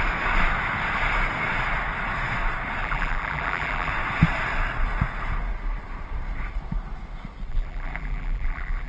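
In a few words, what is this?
skis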